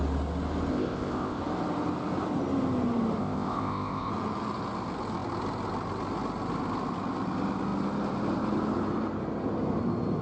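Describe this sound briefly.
Heavy diesel cargo trucks passing one after another, their engines running steadily.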